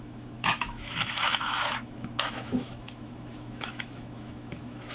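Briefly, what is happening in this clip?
A plastic fashion doll and her fabric clothes being handled on a wooden tabletop.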